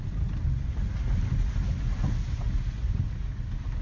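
Low, steady rumble of a pickup truck's engine and tyres heard from inside the cab while driving slowly over a muddy, rutted dirt track.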